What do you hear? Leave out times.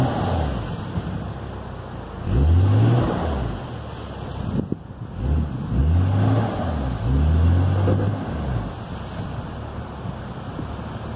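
A Jeep Cherokee XJ's engine revved hard in about five or six bursts, each rising and falling, as it works through a muddy rut.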